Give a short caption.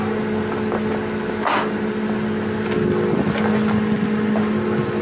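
Electric jointer's motor coasting down after being switched off.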